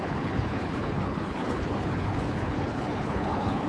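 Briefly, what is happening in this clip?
Steady city street noise, a low hum of traffic and bustle.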